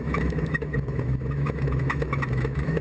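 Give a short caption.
Class 4 autograss racing car's engine heard from inside the cabin while it is raced, its pitch rising and falling over and over with the throttle. Short knocks and rattles from the car run through it.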